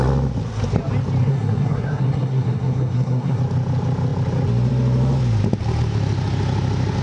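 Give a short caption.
Sports car engines: a 2017 Acura NSX accelerating away through three upshifts, its pitch climbing and dropping back with each shift.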